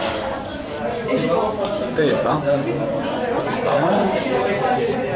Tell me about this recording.
Kebab Restaurant - Strasbourg, Esplanade - Enregistrement Zoom H4N